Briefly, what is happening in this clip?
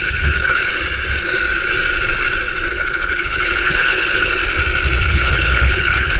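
Drift trike rolling fast downhill on asphalt.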